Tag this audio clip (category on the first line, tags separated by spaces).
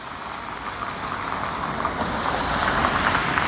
Soundscapes > Urban
vehicle car traffic